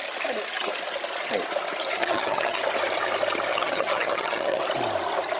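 Spring water running and splashing steadily from a spring outlet, a loud even rush with no change in the flow.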